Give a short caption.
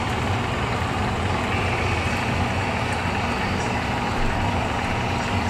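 Steady low mechanical hum and rumble with a light hiss.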